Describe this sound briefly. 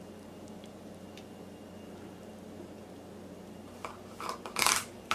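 Hand-handling sounds around a plastic maple syrup jug being filled from a glass measuring cup: the pour itself is nearly silent, with a few faint clicks.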